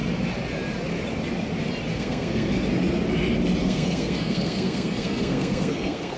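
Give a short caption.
Street traffic at a city junction.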